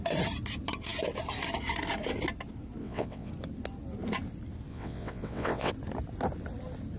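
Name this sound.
cooking pot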